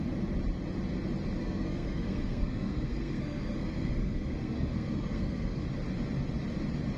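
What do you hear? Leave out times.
A car on the move: steady engine and road noise, with the engine hum shifting a little in pitch.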